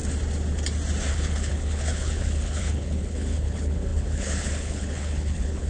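Steady low rumble of wind on the microphone, with lychee leaves and branches rustling as they are pulled, and one sharp click about half a second in.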